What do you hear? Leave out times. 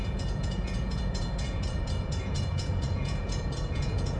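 Passenger train approaching slowly.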